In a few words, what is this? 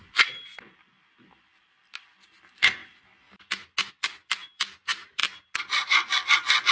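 file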